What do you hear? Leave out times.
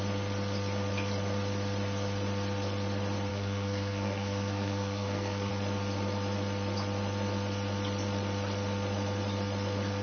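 Steady low electrical hum over a faint hiss, unchanging throughout, as from an aquarium pump running.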